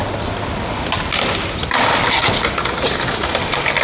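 Skateboard wheels rolling down a rough concrete bank, then a loud smack about two seconds in as the skater falls and the board hits the slope, followed by a rapid clatter of the board knocking on the concrete.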